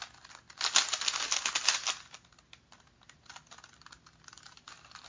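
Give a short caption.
Plastic 3x3 Rubik's cube being turned by hand.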